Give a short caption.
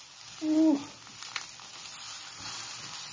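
Sauce-basted chicken pieces sizzling on an electric grill, a steady hiss with a few sharp clicks of metal tongs against the wire rack.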